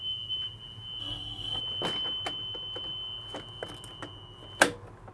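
A school bus emergency exit alarm buzzer sounds a steady high tone, with the clicks and knocks of the roof hatch being handled. About five seconds in, the buzzer cuts off at a sharp clack as the hatch is shut. The buzzer signals an open emergency exit.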